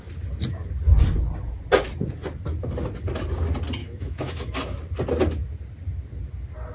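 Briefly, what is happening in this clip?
Hand-work sounds in a car's engine bay: cloth rags rustling and rubbing, with scattered small clicks and knocks of parts and tools being handled around the diesel fuel filter.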